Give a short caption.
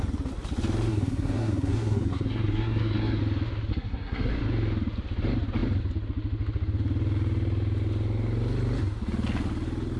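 Suzuki DR650's single-cylinder engine running under load as the bike is ridden over a muddy, rutted trail. Frequent knocks and clatter come from the bike jolting over the rough ground.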